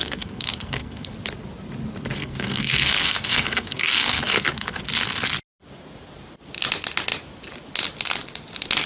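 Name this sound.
clay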